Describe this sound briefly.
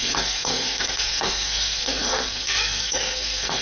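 Sliced onions frying with a steady sizzle in a little hot oil in a kadhai, being sautéed until pink.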